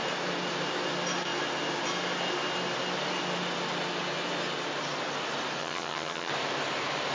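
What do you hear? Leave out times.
Steady city traffic and construction-site noise.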